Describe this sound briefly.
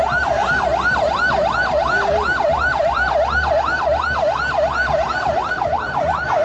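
Convoy vehicle sirens in a fast yelp.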